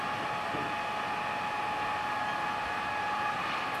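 Steady mechanical hum and hiss with a few held tones, unchanging.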